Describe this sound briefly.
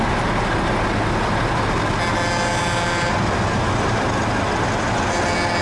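Engines of a convoy of vintage heavy trucks running as they roll slowly past, with a steady low rumble.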